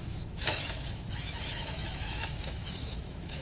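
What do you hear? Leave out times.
Radio-controlled TLT rock crawler with a Ford Courier body working over boulders: about five sharp clacks of its wheels and chassis on the rock, over a steady rush of wind on the microphone and surf.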